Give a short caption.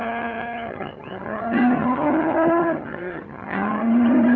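A herd of cattle bellowing and mooing. Many overlapping calls come in several waves.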